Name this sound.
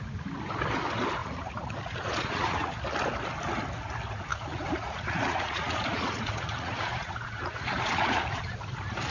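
boat water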